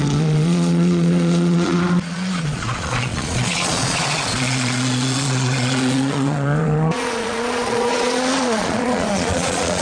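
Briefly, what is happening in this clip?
Turbocharged four-cylinder rally cars, among them a Škoda Fabia R5 and a Ford Fiesta WRC, driving flat out on gravel stages. Engines are held at high revs, with quick lifts and shifts up through the gears.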